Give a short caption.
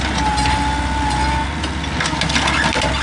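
Construction-site noise: a steady low engine rumble with scattered clicks and knocks of work, and a faint whine that comes and goes several times.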